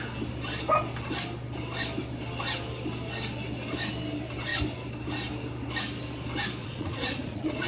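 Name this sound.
metal file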